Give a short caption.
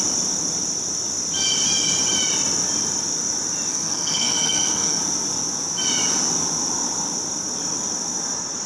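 Steady, high-pitched insect chorus in the woods.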